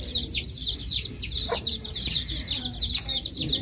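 Many small birds chirping at once: a dense, unbroken stream of quick, high calls, each sliding downward.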